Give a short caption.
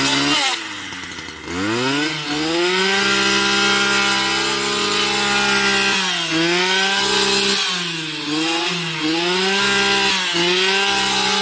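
Stihl two-stroke brush cutter cutting tall grass, its engine revving up and dropping back again and again as the throttle is worked.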